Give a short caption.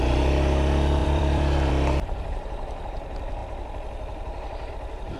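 Motorcycle engine running steadily, its pitch edging up slightly.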